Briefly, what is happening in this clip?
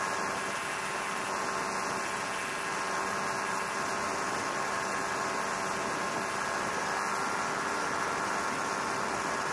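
Challenger II ultralight aircraft's engine running steadily in level flight, a constant drone with several fixed tones over a rush of noise.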